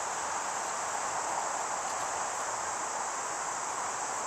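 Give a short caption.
A steady chorus of insects, an unbroken high-pitched drone, with a few faint clicks of handling.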